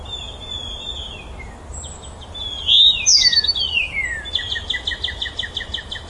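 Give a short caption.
Songbirds singing, with many short chirps and trills and three louder phrases of quick falling whistles, over a steady low background rumble.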